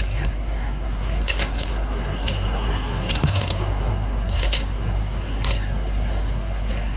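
Kitchen knife cutting through a bunch of fresh coriander held in the hand: a handful of short, crisp cuts at irregular intervals, over a steady low hum.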